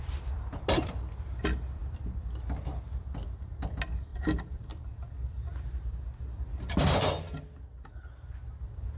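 Metal clanks and knocks from a portable band sawmill being worked while a log is set up, a few light knocks and one loud clank about seven seconds in with a short high ring after it, over a steady low rumble.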